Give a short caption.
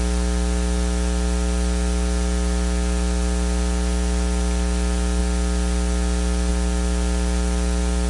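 Steady electrical mains hum with its overtones over a faint hiss, unchanging throughout.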